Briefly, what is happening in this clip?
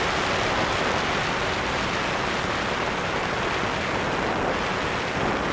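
Airflow rushing over the microphone of an action camera riding on an FPV Raptor RC plane in flight.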